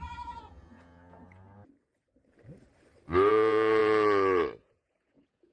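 Cattle mooing: a quieter call at the start, then a much louder, longer moo lasting about a second and a half from about three seconds in.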